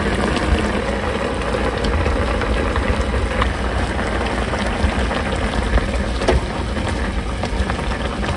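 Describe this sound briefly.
Pork ribs braising in a pan.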